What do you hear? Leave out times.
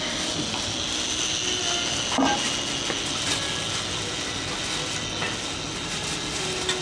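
Wire whisk stirring in a stainless steel pot, its wires clicking and scraping against the metal, over a steady sizzling hiss.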